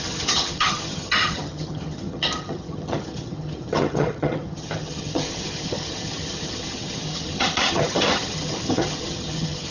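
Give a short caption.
Scattered light taps and knocks of a plastic sippy cup handled against a plastic high-chair tray, over a steady background hiss.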